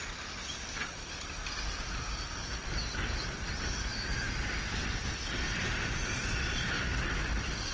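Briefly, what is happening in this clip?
Electric RC race cars with brushless motors whining faintly as they run laps, the whine coming and going, over a low rumble that swells and fades.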